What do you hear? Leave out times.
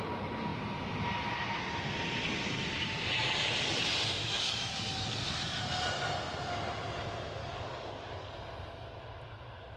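Boeing 777 Freighter's twin GE90 jet engines at takeoff thrust as it rolls past and lifts off.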